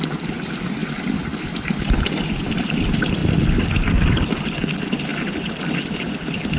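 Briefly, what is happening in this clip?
Small brook trickling steadily over stones.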